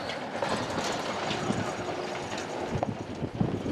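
Wind blowing across the microphone and flapping strings of cloth prayer flags: a dense, irregular rattling noise.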